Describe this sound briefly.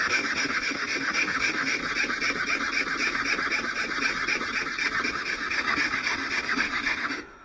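Jeweller's piercing saw cutting a piece of mother-of-pearl shell: a quick, even rasping of saw strokes in runs, stopping briefly a few times.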